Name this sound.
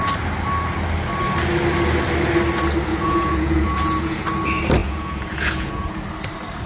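reversing alarm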